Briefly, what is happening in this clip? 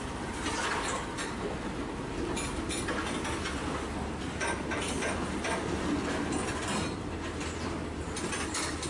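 Freight cars rolling past on adjacent tracks: steel wheels clacking over rail joints with frequent knocks and a steady rumble, a thin wheel squeal at times, and a low steady hum underneath.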